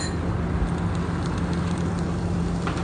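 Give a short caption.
Chopped onion sizzling as it sautés in olive oil in a non-stick frying pan, stirred with a wooden spatula, over a low steady hum.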